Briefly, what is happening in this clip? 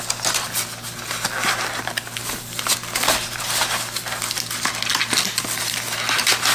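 A cardboard space-food carton being cut and torn open and its wrapped contents pulled out: crinkling and tearing of cardboard and plastic packaging, many small crackles and clicks, over a low steady hum.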